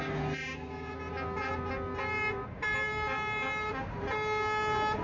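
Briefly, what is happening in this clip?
Truck air horns sounding as coal trucks pull away.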